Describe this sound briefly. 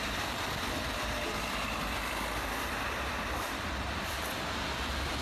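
Street traffic: motor vehicles running and passing.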